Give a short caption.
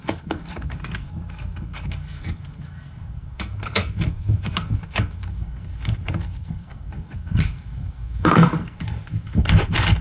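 Screwdriver driving the mounting screws of a privacy door knob.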